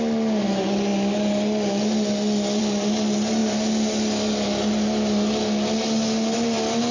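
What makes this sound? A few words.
diesel engine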